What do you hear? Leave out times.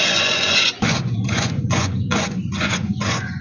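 Wire brush scrubbing flaking rust off the steel of an old spring scale in repeated rasping back-and-forth strokes.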